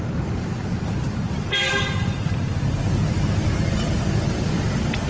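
A short vehicle horn toot about one and a half seconds in, over a steady low background rumble of distant traffic.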